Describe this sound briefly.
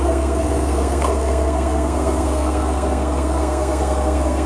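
Bath bomb fizzing in bathwater, a steady fizz over a constant low hum.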